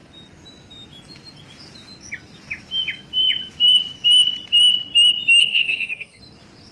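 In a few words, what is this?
cuckoo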